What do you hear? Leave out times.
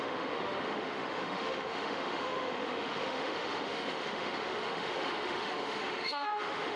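Empty grain hopper wagons rolling past at close range: a steady rumble and clatter of steel wheels on the rails, with faint ringing tones from the wheels coming and going.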